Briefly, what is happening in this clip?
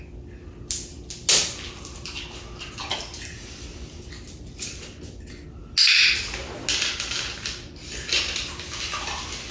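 A puppy's paws and claws on a small wooden board lying on a hard floor.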